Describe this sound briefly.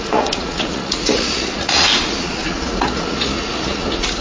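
Kitchen tongs clinking against a stainless steel saucepan and a ceramic bowl as noodles are lifted out of broth and served: a few sharp clinks.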